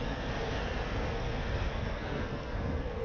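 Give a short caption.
Riding noise of a Brompton folding bicycle on a city road.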